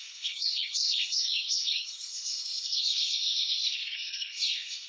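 European robin singing: a quick run of high, sliding notes, then a fast trill of many short notes about two seconds in, closing with a few falling notes near the end.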